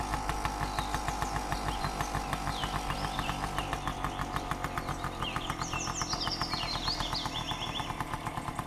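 Motor scooter engine running steadily with a fast, even pulse, cutting off abruptly near the end. A few high chirps sound about two-thirds of the way through.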